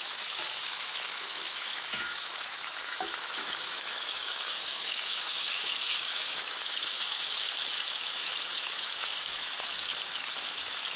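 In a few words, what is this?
frying pan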